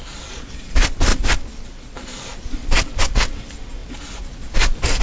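Bristle brush dragged down over stretched canvas in short, scratchy strokes, pulling wet oil paint into reflections, in three quick clusters about two seconds apart.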